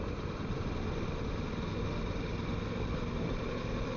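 Kawasaki Versys 650 parallel-twin engine running at a steady highway cruise, mixed with steady wind rush over the microphone.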